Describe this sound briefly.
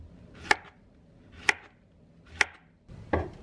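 Chef's knife cutting zucchini and red bell pepper on a bamboo cutting board.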